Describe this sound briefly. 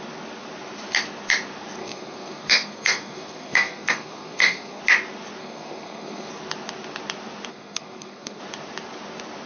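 Finger snaps, eight of them in quick pairs.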